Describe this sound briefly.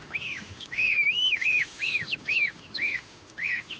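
Goslings and half-grown chickens peeping almost without pause in short, high, arched calls while they feed. Three longer, lower drawn-out calls stand out.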